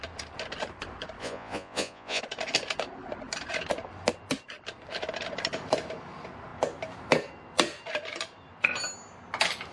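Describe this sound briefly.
Hammer blows on a pry bar set against the inner edge of a 2003 Honda VFR800's front wheel bearing, driving the bearing out of the hub. Between blows the spacer is shifted from side to side and rattles.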